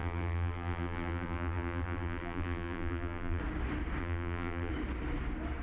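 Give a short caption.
Interior of an MTR metro train car running through a tunnel: a loud, steady rumble of wheels on the track with a constant low hum from the running gear.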